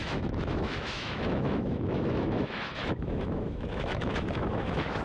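Rushing air buffeting the camera's microphone during a tandem skydive, a dense roar of wind that surges and eases, dipping briefly about halfway through.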